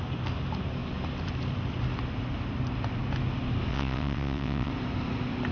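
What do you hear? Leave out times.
MerCruiser 3.0 L LX four-cylinder sterndrive engine running at speed, pushing the boat across the water, with the rush of water and wind.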